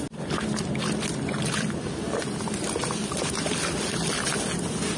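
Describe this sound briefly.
Wet red dirt being squeezed and mashed by hand in a basin of muddy water: continuous squelching and sloshing, with many small splats and drips.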